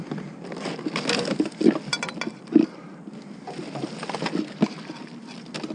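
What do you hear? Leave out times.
Junk being rummaged through and handled in a dumpster: a run of knocks, clinks and rattles of hard objects.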